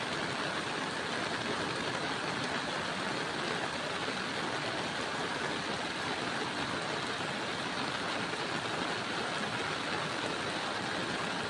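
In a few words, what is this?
floodwater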